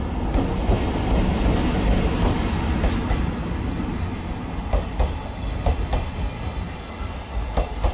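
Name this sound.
passenger train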